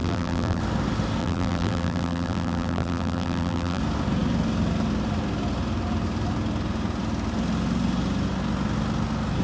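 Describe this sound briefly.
Fire brush truck engine running steadily.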